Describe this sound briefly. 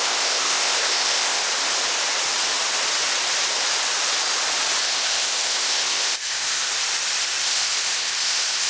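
Waterfall cascading over rocks into a pool: a loud, steady rush of falling water, recorded through a shotgun microphone.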